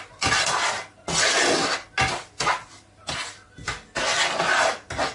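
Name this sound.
wooden spoon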